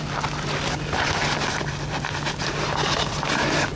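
Hands rummaging in a fabric first-aid pouch: uneven rustling with a few light clicks as a small plastic eye-drop bottle is pulled out.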